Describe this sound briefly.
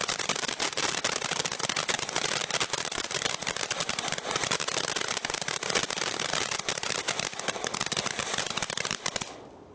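Small boxed Category 1 fountain firework spraying sparks with a dense, rapid crackle over a loud hiss.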